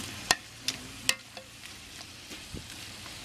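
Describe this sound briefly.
A perforated steel ladle stirring turkey pieces in masala in a large metal pot.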